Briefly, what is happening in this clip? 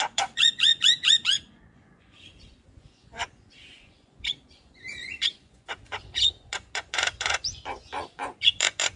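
Javan myna (jalak kebo) calling: rapid runs of harsh chattering notes and squawks mixed with gliding whistled notes, in bursts broken by two short pauses.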